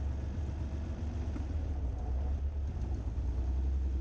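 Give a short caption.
Engine of a homemade twin-engine car running while it drives, a steady deep drone with small swells in the revs.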